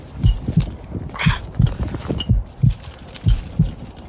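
A string of low, dull thumps, some in pairs at about two a second, with a brief rustle partway through. The sound comes from a handheld phone being knocked and handled as someone climbs a chain-link fence.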